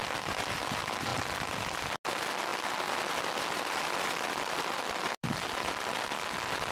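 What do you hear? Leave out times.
Steady rain falling and pattering, broken by a few very short silent gaps.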